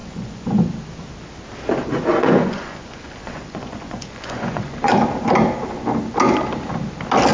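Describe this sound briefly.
Socket ratchet clicking in short strokes as the pinch bolt on a mud motor's handle clamp is tightened, with a wrench holding the other end. A few separate clicks come first.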